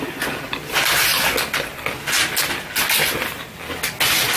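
Irregular crunching of a candy-coated chili-nut M&M being chewed, a string of short, sharp crunches starting about half a second in.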